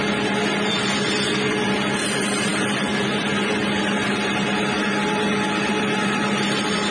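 Electric motor and belt-driven drum of a woodworking machine running steadily, a constant hum under a wide grinding noise, as a wooden strip is pressed against the drum.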